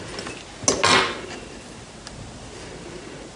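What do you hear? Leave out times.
Vinyl stencil being weeded off a tumbler with small hand tools: faint clicks.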